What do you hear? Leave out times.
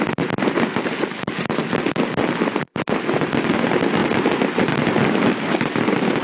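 Main firework display in full barrage: a dense, continuous wall of shell bursts with no gaps between them. The recording cuts out for an instant several times.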